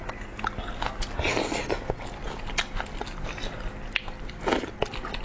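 Close-miked eating sounds: wet chewing and mouth smacks, with many quick sharp clicks scattered through.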